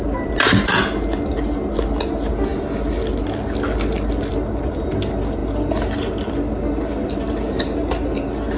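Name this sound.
spoon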